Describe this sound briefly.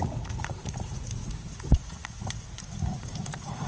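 Underwater sound from a camera on a speargun: a low rumble of water with many scattered clicks and knocks.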